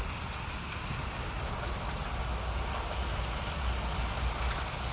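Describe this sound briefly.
Steady rumble and hiss of a model train running along the track, with no distinct clicks or changes.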